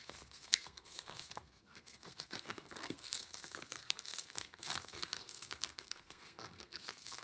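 Cardboard-and-plastic blister pack being torn open by hand: tearing and stiff crinkling in irregular bursts, with a brief lull about one and a half seconds in.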